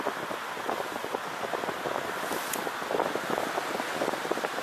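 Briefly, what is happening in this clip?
Airflow rushing past a paraglider in flight, with the fabric of the pilot's pod harness fluttering and crackling in the wind as a dense, irregular patter.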